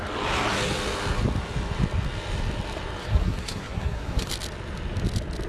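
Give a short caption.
Wind noise on the microphone of a camera moving along a road, over a steady low rumble of road noise.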